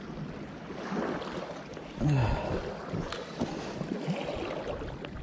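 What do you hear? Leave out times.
Water splashing and lapping along the bank.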